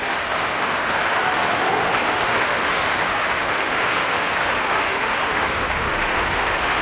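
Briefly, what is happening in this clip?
Concert audience applauding steadily in a reverberant concert hall.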